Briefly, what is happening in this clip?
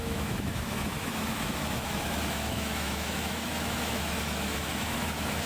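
Volvo EC210B excavator's diesel engine running steadily under load as it digs and moves wet mud with its bucket, with a high whine coming and going above the engine note.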